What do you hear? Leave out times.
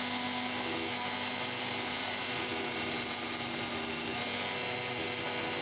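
Fixtec electric rotary tool running at high speed, its sanding drum grinding rust off a steel sickle blade with a steady high whine.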